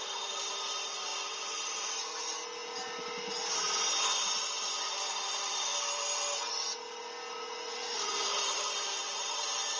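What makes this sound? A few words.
bandsaw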